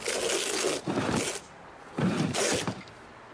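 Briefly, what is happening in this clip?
Wooden chair being pulled out on the floor and sat in.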